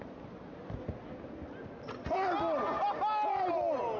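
A basketball thumps softly a couple of times. About two seconds in there is a sharp knock, and men break into loud, excited shouting and whooping that carries on.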